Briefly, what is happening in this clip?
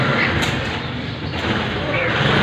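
Street background noise.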